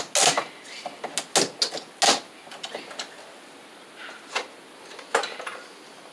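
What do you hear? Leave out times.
Sharp clicks and snaps from Romex cable and its bare copper ground wire being handled and pulled straight.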